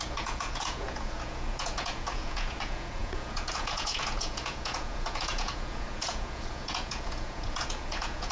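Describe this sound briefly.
Computer keyboard being typed on in quick bursts of key clicks, with short pauses between the bursts.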